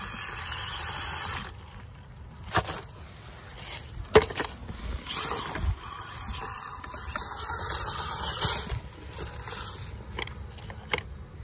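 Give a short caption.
Axial SCX24 micro RC crawler's small brushed electric motor and gearbox whirring in repeated stop-start bursts as it is throttled on and off while crawling over rock.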